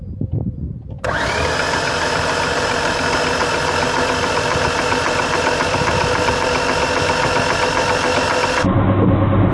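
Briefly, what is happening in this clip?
Starter motor cranking a Renault Clio four-cylinder petrol engine with its cylinder head removed, so the pistons turn over with no compression.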